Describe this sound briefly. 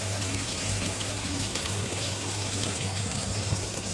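Tomahawk steak sizzling steadily in a ridged grill pan as it sears over a very low gas flame, with a steady low hum underneath.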